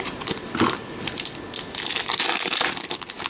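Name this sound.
foil wrapper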